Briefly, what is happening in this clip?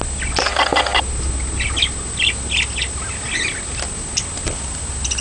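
Pet budgerigars and a cockatiel chirping and chattering.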